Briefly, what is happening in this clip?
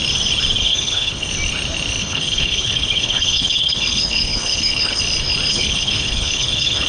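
Background chorus of insects chirping.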